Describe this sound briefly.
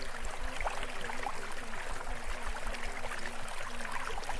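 Steady running-water sound like a stream.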